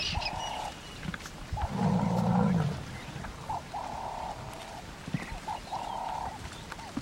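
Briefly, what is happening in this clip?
An animal call repeating steadily.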